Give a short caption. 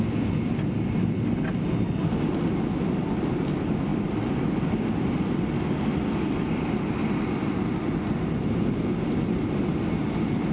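Cabin noise inside an E2 series Shinkansen running at high speed: a steady noise of wheels on rail and air over the car, with a faint steady high whine.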